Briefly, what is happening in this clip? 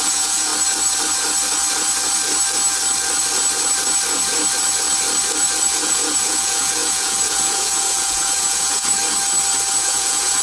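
Electric hand mixer running steadily, its beaters whisking eggs and sugar in a plastic bowl with a steady whine.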